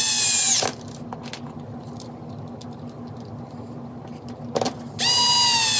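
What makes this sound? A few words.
electric screwdriver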